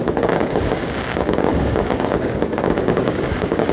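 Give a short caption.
Fireworks display: shots fired in rapid succession from one launch point, their bangs and crackles running together with hardly a gap.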